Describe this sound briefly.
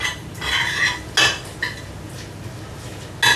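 A metal spoon stirring thick risotto in a white ceramic dish, with soft scraping and a few sharp clinks of the spoon against the dish.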